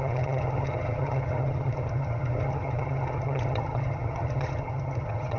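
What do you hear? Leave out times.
Bicycle riding along a damp paved path, heard through a handlebar-mounted GoPro Hero 4: a steady low rumble of wind and road vibration.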